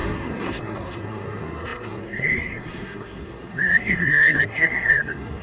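A person whistling: a short high note about two seconds in, then a longer whistle that wavers up and down for about a second and a half.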